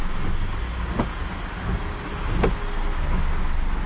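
Car running, heard inside the cabin as it reverses, with a short sharp click about every one and a half seconds.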